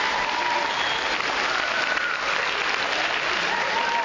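Large crowd of children and adults applauding steadily in a sports hall, with a few voices calling out over the clapping.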